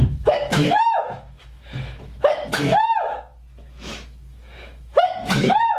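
A man sneezes three times, about two and a half seconds apart, each a rising intake of breath followed by a loud, voiced "choo".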